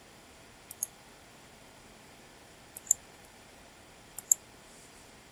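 Computer mouse button clicked three times, each a quick double tick of press and release, about a second and a half apart, against near silence.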